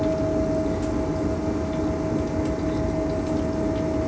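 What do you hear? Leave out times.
Steady machinery hum aboard a towboat: an even low rumble under a constant mid-pitched whine. Faint soft scrapes of a wooden spoon spreading mashed potato in a metal pan sit over it.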